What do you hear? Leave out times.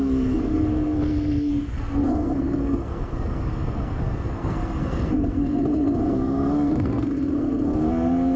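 Two-stroke enduro motorcycle engine heard close up from the bike, revving up and down repeatedly as it is ridden through the gears.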